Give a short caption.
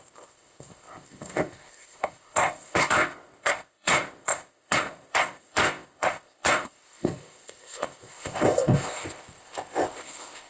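Small metal clicks of bolts and nuts being handled on the headstock cover.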